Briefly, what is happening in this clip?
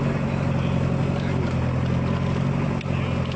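An engine running steadily at idle, a constant low hum over a dense background noise.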